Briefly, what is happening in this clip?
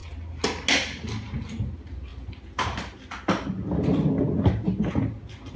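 Scattered clicks and scrapes of a bearded dragon's claws on sandstone rock as it walks.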